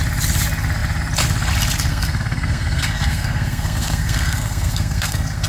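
Open paddy-field ambience: a steady low rumble under a faint animal chirring, with about four short wet splashes and squelches as bundles of rice seedlings are pushed by hand into the flooded mud.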